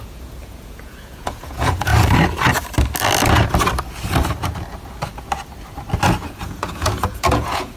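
Packaged Hot Wheels cars in cardboard-and-plastic blister cards being handled and set out on a table: irregular rustling, rubbing and scraping starting about one and a half seconds in, with a short knock near the end.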